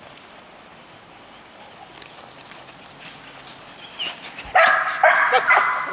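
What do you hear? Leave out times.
Doberman barking.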